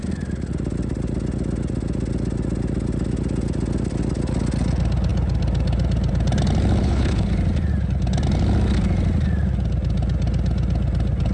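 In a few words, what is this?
motorcycle engine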